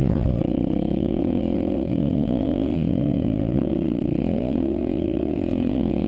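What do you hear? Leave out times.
Yamaha WR450F four-stroke single-cylinder dirt bike engine, heard on board, revving up and down over and over as the rider works the throttle and gears on a dirt track.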